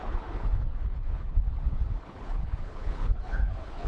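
Wind buffeting the microphone: a heavy, gusting low rumble that drowns out most of the pitch-side sound.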